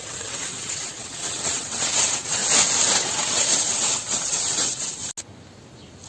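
Thin disposable plastic glove crinkling and rustling as it is pulled onto a hand, cutting off abruptly about five seconds in.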